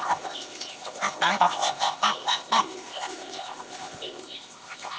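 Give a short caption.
Free-ranging chickens clucking in several bursts of rapid calls, over a continuous low chatter of other poultry.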